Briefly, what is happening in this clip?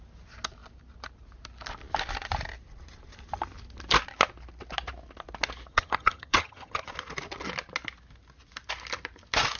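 Pink plastic spoon scratching and tapping against a thin white plastic tub.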